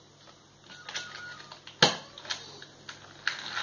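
Crayons clicking and rattling against a crayon cup and a plastic table as they are handled, in scattered taps, with one sharp knock about halfway through.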